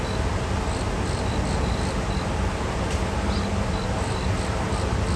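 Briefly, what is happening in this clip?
Short high chirps repeated in small clusters, typical of insects singing, over a steady low background rumble.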